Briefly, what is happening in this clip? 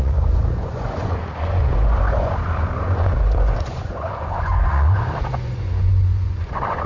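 Jeep Grand Cherokee's engine working hard as it tries to climb a snowy slope, over a heavy low rumble.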